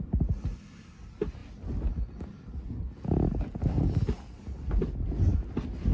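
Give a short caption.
Handling noise from a handheld camera: irregular low bumps and rustling as it is held and moved about.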